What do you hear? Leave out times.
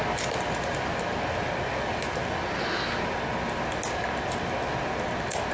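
Lock pick working the pins of a Master Lock No. 570 padlock under a tension wrench: irregular small metallic clicks and scrapes, a few sharper ticks among them.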